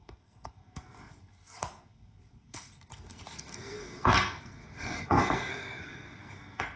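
A deck of tarot cards handled over a wooden table: light card clicks and sliding, then two sharp knocks about a second apart, a little past halfway, as the deck is knocked on the table to square it, followed by a couple of lighter taps near the end.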